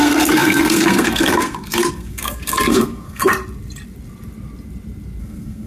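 Water poured into a graduated measuring cylinder: a steady stream for about two seconds, then three short splashes as the last few millilitres are topped up to the measured volume.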